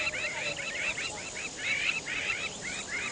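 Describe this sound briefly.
Outdoor animal chorus.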